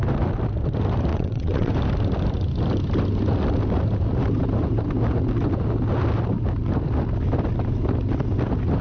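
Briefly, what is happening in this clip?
Wind buffeting the microphone over the steady drone of a Harley-Davidson V-twin motorcycle engine cruising down the road.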